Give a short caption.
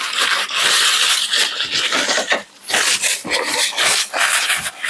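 Crunching and chewing of crispy fried chicken close to the microphone, in two long stretches with a short break between them, after a few scattered clicks and a sharper tap.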